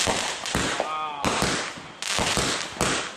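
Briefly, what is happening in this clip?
Aerial fireworks going off in quick succession: a dense, irregular run of sharp bangs and crackles.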